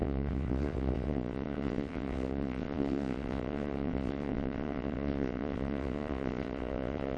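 KiHa 54 diesel railcar running along the track, heard from inside its cab: a steady rumble of wheels on rail with scattered clicks. A low hum stops about one and a half seconds in.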